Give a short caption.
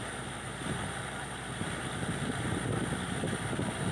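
Truck-mounted borewell drilling rig running steadily.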